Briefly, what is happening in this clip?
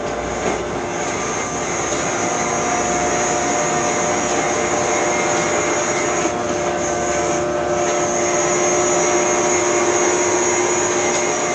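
Robot vacuum cleaner running: a steady whir of its suction fan and brushes, with a thin high whine above it.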